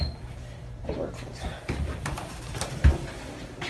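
Low steady hum inside a hydraulic elevator cab, with a short high beep just after the start, scattered clicks, and a sharp knock about three seconds in.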